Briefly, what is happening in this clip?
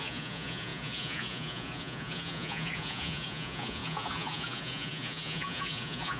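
Kitchen faucet running into a bowl in the sink while hands rub and swish soaked pig feet and pig ears to rinse them, with scattered small splashes.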